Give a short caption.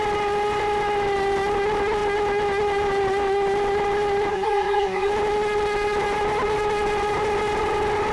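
Novarossi N21 nitro glow engine of an RC racing boat running at high revs, a high-pitched buzz over the hiss of spray.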